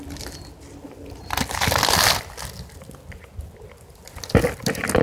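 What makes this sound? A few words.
dry leaves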